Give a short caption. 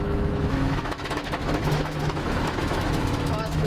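BMW E36 325i's straight-six engine revving hard, its pitch rising, falling and holding as it drifts.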